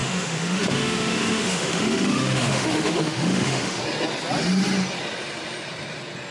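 Off-road 4x4 pickup engine revving up and down in bursts under load as the truck claws over rough, rooted ground.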